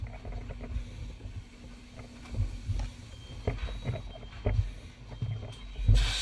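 Knocks, scuffs and rustling of firefighters' gear and hose line as a hose crew advances, over a steady low rumble, with a short loud hiss about six seconds in.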